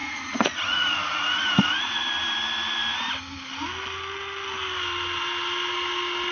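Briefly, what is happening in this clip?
Electric motors and gearboxes of a Huina RC toy excavator whining as the arm and bucket move.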